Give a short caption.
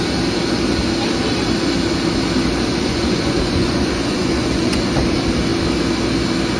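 Dryer vent cleaning equipment running steadily: a motor drone with rushing air.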